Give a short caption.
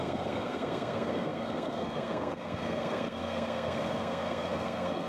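Fendt 936 Vario tractor's six-cylinder diesel engine running steadily while pulling an eight-furrow reversible plough, with a steady high whine over the engine note.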